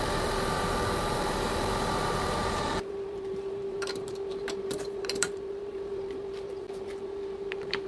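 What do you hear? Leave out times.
Metal lathe running, spinning a workpiece between centres driven by a knurled roller pressed against it: a steady machine hum with a constant tone.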